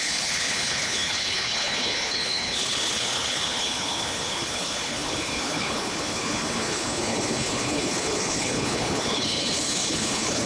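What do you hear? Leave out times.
JR 201 series electric train pulling out of the station and running past, its motors giving a low tone that rises steadily in pitch as it gathers speed. High-pitched wheel squeal comes and goes over the rail noise.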